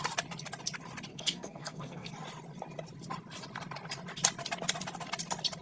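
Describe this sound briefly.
Close-miked mouth sounds of eating rice and fried fish.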